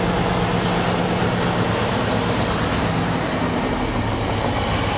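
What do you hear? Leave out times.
Class 60 diesel locomotive hauling a train of empty oil tank wagons approaches and passes, its engine's steady low drone growing louder.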